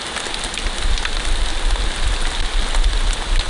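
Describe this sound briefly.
Steady rain falling.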